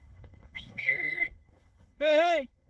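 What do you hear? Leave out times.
Footsteps through field cover.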